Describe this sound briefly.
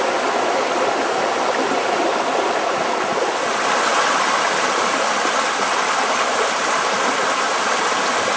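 Small forest river.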